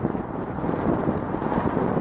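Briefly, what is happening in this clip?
Wind rushing and buffeting on the microphone of a camera on a moving bicycle, a dense irregular rumble.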